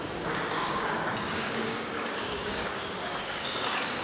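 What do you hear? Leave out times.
Table tennis ball being hit back and forth in rallies: short pinging knocks of the celluloid ball off the rubber bats and the table, with voices in the hall behind.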